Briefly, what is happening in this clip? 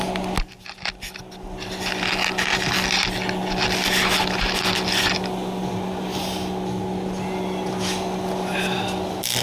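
Stick welding a steel chain hook onto a skid steer bucket.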